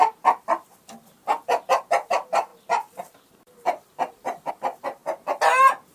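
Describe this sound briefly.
Chicken clucking.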